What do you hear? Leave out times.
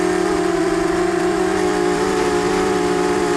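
Eachine Falcon 250 quadcopter's brushless motors and propellers whining, recorded on the drone's onboard camera.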